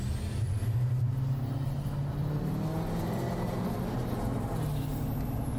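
L5P Duramax 6.6-litre V8 turbodiesel, tuned and straight-piped, pulling under acceleration, heard from inside the truck's cab. The deep engine and exhaust note climbs. Over it a thin, high turbo whistle rises as the turbo spools in the first couple of seconds, and a high whistle falls away near the end. The whistle is loud because of the aftermarket intake piping in the engine bay.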